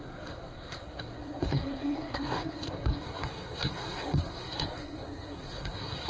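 About six sharp knocks and clicks, unevenly spaced, from hands and an icing knife being handled while buttercream is smoothed on a cake, over a faint steady low hum.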